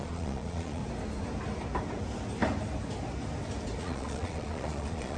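Steady low mechanical rumble of a running escalator, with a single sharp knock about halfway through.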